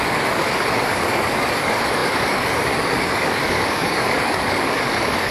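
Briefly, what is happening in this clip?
Floodwater pouring over a concrete dam spillway and weir, a steady rush of falling and flowing water.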